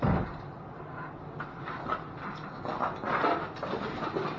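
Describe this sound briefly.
Knocks, clunks and rattles of objects being handled and shifted inside a minivan's rear cargo area and hatch, over a faint steady hum.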